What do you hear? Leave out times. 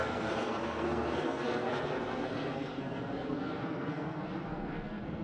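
Antonov An-26's twin turboprop engines at takeoff power as it climbs out and passes overhead.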